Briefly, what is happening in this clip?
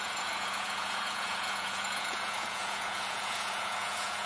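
Electric motor belt-driving two car alternators, running steadily with a constant hum and whine.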